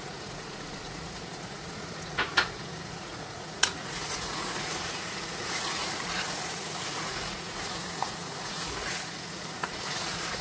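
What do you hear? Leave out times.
Chicken curry sizzling in an aluminium pressure-cooker pot as it is stirred with a wooden spoon. Now and then the spoon knocks sharply on the pot.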